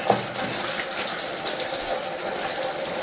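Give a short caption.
Ground-beef picadillo with green peas simmering in a nonstick frying pan, a faint steady hiss, while a silicone spatula stirs it with a few soft scrapes and knocks. A faint steady hum lies under it.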